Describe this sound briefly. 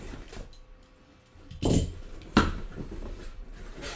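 Cardboard being handled.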